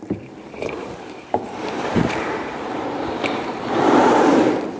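A wooden sloped hitting platform being dragged and turned on artificial turf: a scraping rumble that builds and is loudest about three and a half to four and a half seconds in, with several knocks along the way.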